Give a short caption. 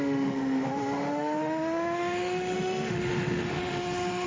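Yamaha R6 600cc inline-four sport bike engine at high revs on a race track, heard from on the bike. Its pitch climbs under acceleration and falls away into the corners, over and over, with a few abrupt steps where gears change. Wind rushes steadily.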